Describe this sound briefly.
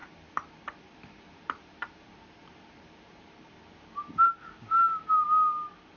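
A person whistling a few short clear notes that slide slightly in pitch.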